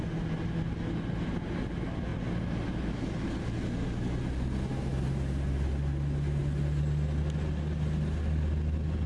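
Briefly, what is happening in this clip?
Class 222 Meridian diesel multiple unit pulling out of the station, its underfloor diesel engines running with a deep drone that steps up in pitch as the train gathers speed.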